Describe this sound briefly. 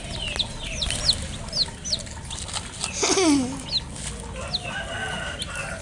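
Two-week-old broiler chicks peeping: many short, high chirps scattered throughout.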